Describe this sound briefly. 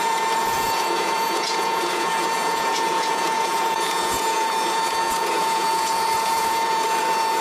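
Hollow-chisel mortiser running with a steady whine, its square chisel and auger boring into hardwood with scattered clicks and knocks.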